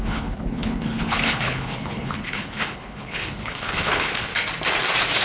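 Self-adhesive sandpaper being peeled from its backing and pressed and smoothed by hand onto a wooden longboard sander: scratchy paper rustling and rubbing, loudest near the end.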